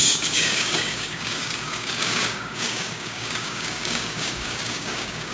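Plastic bread bag of hot dog rolls crinkling and rustling as it is handled and opened, with irregular crackles.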